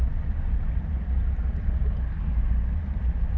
Utena, Lithuania, tiny ice drone
I have alreadyrecorded on this spot several times. But now there's newly built road above and some large pipe under it. The stinky waters flows through it and forms kind of little waterfall covered with ice. I placed a pair contact mics on this tiny ice...